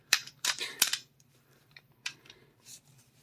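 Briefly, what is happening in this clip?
Metal clicks and clacks of an Altor 9mm pistol being worked by hand, its barrel twisted and pulled back to take out the round.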